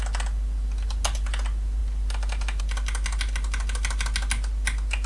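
Typing on a computer keyboard: scattered key clicks, with a quick run of keystrokes in the middle. A steady low hum runs underneath.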